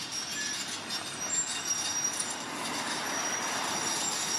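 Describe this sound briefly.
High metallic squealing, several thin tones together, over a rumble of heavy machinery or traffic.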